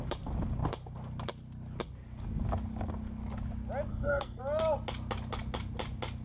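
Airsoft pistols firing: scattered single sharp cracks, then a fast, even string of shots, about seven a second, over the last two seconds. A voice calls out briefly just before the fast string.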